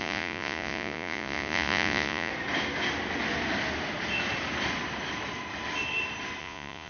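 Subway train pulling into an elevated station on the next track over: steady wheel-and-rail noise that is loudest about two seconds in and eases as the train slows, with thin high squeals from the wheels.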